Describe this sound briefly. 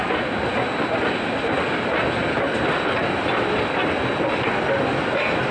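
Southern Railway 630, a 2-8-0 steam locomotive, hauling passenger cars across a steel truss bridge, its wheels clicking irregularly over the rail joints above a steady rumble.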